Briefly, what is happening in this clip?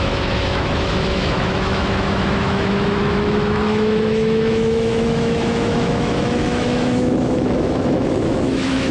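Sport motorcycle engine running at a steady cruise.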